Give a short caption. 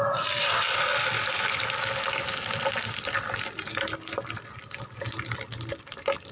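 Beaten egg poured into hot cooking oil in a frying pan.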